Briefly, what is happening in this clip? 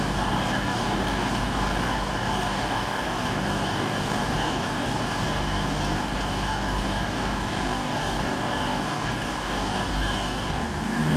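CrossCountry Voyager diesel multiple units' underfloor diesel engines idling steadily.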